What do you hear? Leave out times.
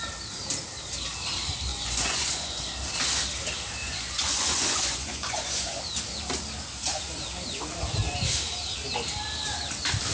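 Outdoor rural ambience: small birds chirping and twittering throughout.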